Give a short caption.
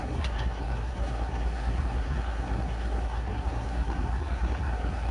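Fishing boat's engine running steadily, a low rumble with no change in speed.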